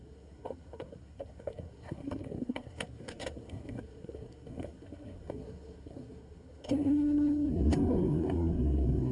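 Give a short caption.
Light clicks and rustling.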